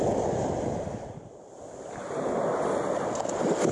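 Small surf waves breaking and washing up the beach. The wash fades about one and a half seconds in, then surges back.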